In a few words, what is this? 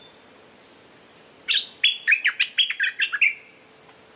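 bulbul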